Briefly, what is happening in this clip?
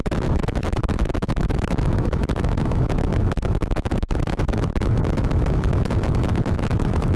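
A 2007 Yamaha Vixion motorcycle ridden at about 60 to 80 km/h, heard as wind rushing over the microphone with the bike's 150 cc single-cylinder engine running beneath it. A steady, even rush of noise, heaviest in the low end.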